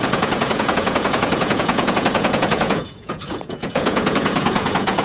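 Steel body hammer tapping rapidly and evenly on the door skin's bottom hem flange, with a hand dolly held behind the metal, to fold the flange over. The blows break off briefly about three seconds in, then resume.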